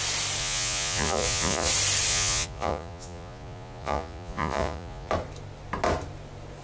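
A steady hiss from the pan of roasted semolina, ghee and sugar just after water has gone in, cut off suddenly about two seconds in. Then a metal utensil knocks against the pan about eight times at irregular intervals as the halwa is stirred.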